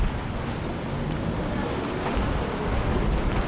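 Wind buffeting the microphone as a steady low rumble, over street traffic noise.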